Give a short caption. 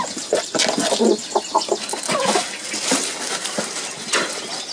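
A flock of backyard hens clucking as they feed.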